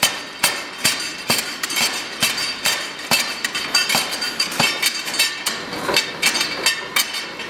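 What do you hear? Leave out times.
A chain-forge power hammer: a dense, steady mechanical clatter.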